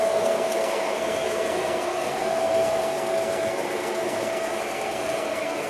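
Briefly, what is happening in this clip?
O gauge electric model trains running on three-rail track: a steady motor-and-wheel whir with a constant whine through it.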